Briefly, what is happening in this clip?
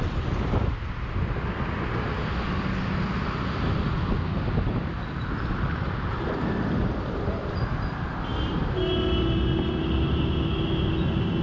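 Road and traffic noise from a moving scooter, with wind rushing over the microphone.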